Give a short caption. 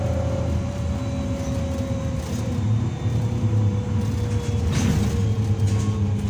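Karosa B 961E articulated city bus heard from inside the passenger cabin while under way.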